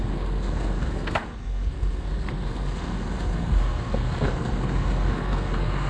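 Thunderstorm downpour: a steady hiss of heavy rain over a low rumble, with a few sharp taps, the clearest about one and a half seconds in and another near four and a half seconds.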